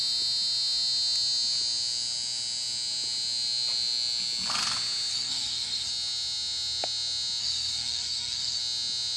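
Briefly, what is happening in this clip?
Steady electrical hum with a high-pitched whine over it, unchanging throughout.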